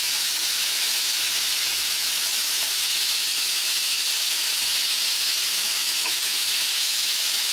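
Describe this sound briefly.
Chicken pieces sizzling steadily in hot oil in a pan: an even, unbroken frying hiss.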